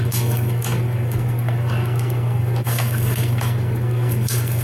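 A steady low hum with faint, irregular clicks and ticks over it.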